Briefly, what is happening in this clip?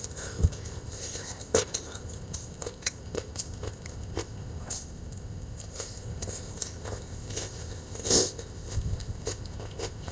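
Close-miked eating: chewing and biting food in irregular bursts of small crackles and smacks, with a metal spoon now and then clinking and scraping on a ceramic plate.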